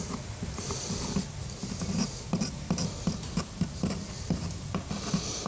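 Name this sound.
silicone tube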